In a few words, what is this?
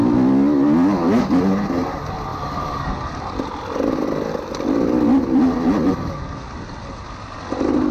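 motorcycle engine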